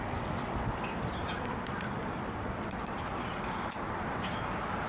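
Outdoor urban ambience: a steady hum of distant road traffic, with a few faint clicks.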